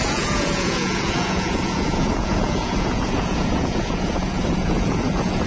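Steady rush of road and wind noise from a moving vehicle, with a low engine hum underneath.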